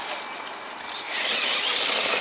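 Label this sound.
RC car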